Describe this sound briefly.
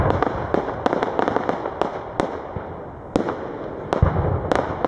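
Aerial fireworks display.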